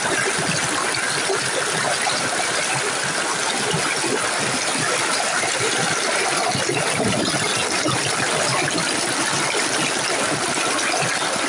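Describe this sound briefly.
Stream water rushing and splashing over rocks in small cascades: a steady rush with small splashes, swelling slightly now and then.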